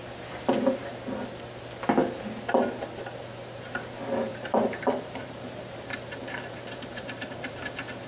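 Hands plugging a video cable into a small AV encoder box: several sharp clicks and knocks of connector and plastic casing, then a run of quick light ticks in the second half.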